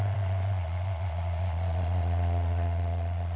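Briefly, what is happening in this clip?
Skip Barber open-wheel formula race car's engine, heard from the cockpit at a slow pace on part throttle.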